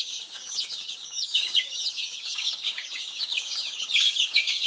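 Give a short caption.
A flock of young chicks peeping continuously, many high, short peeps overlapping.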